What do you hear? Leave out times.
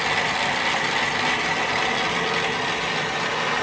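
Workshop power tools running.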